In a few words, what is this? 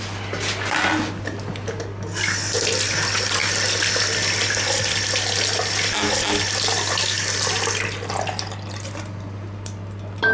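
water tap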